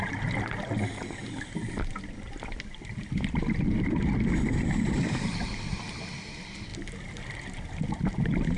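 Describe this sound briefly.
Scuba diver breathing through a regulator underwater.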